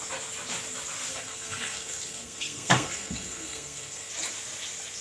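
Labrador retriever panting and sniffing as it moves about on a bare floor, with one sharp thump just before three seconds in, the loudest sound.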